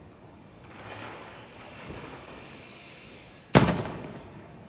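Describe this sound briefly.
Aerial firework shells bursting overhead.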